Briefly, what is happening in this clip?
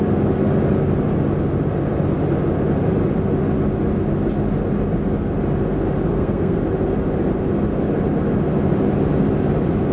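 Cabin noise inside an X10 electric commuter train car riding along: a steady rumble with a constant low hum that neither rises nor falls.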